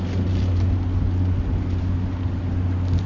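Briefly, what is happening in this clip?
Steady low drone of the engine of the boat towing the sailboat, held at a constant speed, with water washing and splashing along the hull.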